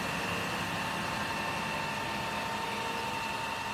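Isuzu FVZ water tanker truck running its pump to feed the roof water cannon: a steady engine hum under the rushing hiss of the water jet, with a constant high whine.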